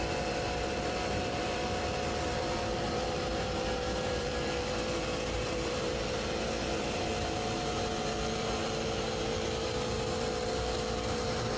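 Steady workshop hum and hiss with several constant tones, changing abruptly about eleven and a half seconds in.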